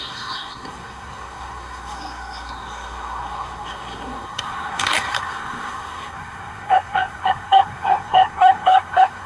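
Turkey calling: a run of about eleven short, evenly spaced notes, roughly four a second, starting about six and a half seconds in. A couple of sharp clicks come a little after halfway.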